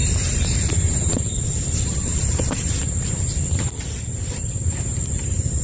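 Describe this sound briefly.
An insect trilling in one steady, unbroken high tone over a low background rumble, with a few sharp clicks scattered through.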